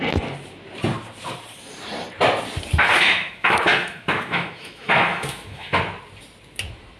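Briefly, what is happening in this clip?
Irregular knocks, bumps and rustles of handling, with a few sharp clicks, as the phone is moved over and behind a washing machine. There is no steady motor or water sound.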